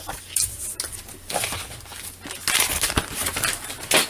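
Paper rustling and light clicks as a comic book is handled and moved aside, with the sharpest sounds about three seconds in and just after four seconds.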